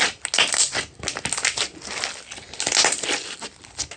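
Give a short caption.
Pastel slime mixed with foam beads being stretched and squished by hand, giving a dense run of small crackles and clicks.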